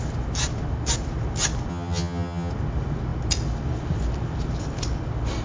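A roll of white adhesive medical tape being pulled off in short jerks, about twice a second for the first two seconds, then one sharp tear about three and a half seconds in, with fainter rustles after.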